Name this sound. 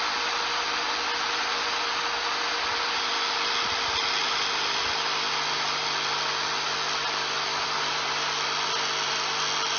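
jigsaw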